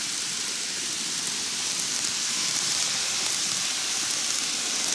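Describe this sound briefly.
N gauge model trains running on curved track, giving a steady high-pitched hiss of wheels and motors on the rails.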